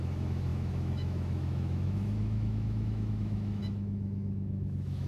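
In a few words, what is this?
car engine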